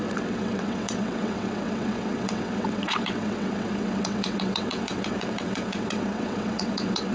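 Sharp clicks and taps from a budgie's beak right at the microphone: a few scattered clicks, then a quick run of about a dozen at roughly six a second, and a few more near the end, over a faint steady hum.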